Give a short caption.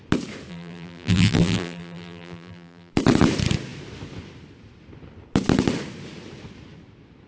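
Category F2 consumer firework batteries firing.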